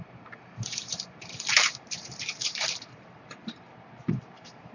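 Trading cards being handled: about two seconds of scratchy sliding and rustling, followed by a few light clicks and a soft thump.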